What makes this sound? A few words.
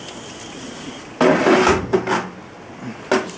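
smoker hatch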